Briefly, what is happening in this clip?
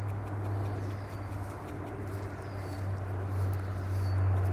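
A steady low hum over a background hiss.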